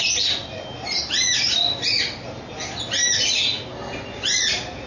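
A bird calling again and again: short, sharp, high-pitched calls that each rise and fall, coming every second or so, often in quick pairs.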